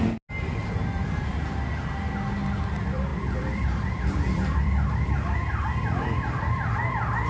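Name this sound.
siren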